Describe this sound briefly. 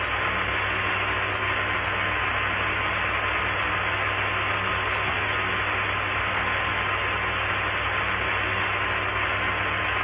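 Steady hiss of an open radio channel with no voices on it, with a thin steady tone and a low hum underneath.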